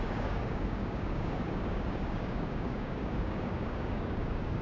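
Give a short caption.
Water rushing and splashing along a sailboat's hull as it moves through the sea, with some wind.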